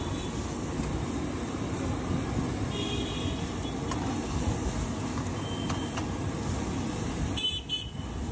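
Steady roaring rumble of a high-flame street-food burner under a wok, mixed with traffic noise, broken by four brief vehicle-horn toots, the last about seven and a half seconds in.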